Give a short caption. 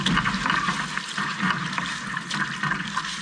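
Water rushing and splashing along an outrigger canoe's hull, with the splash of paddle blades entering and pulling through the water as the crew strokes.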